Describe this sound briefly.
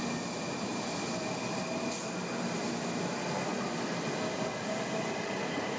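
A Metro subway train passing at close range in a tunnel: a dense, steady rush of wheels on rail with several steady high-pitched tones above it, and a couple of sharp clicks.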